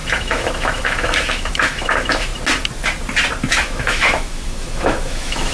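Cooked rice being scraped and tipped out of a bowl into a mixing bowl of meat filling: a run of soft, irregular scrapes and taps, with one sharper tap about two seconds in.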